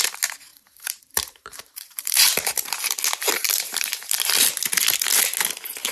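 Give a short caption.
Foil wrapper of a Pokémon trading-card booster pack crinkling and being torn open. Scattered crackles come first.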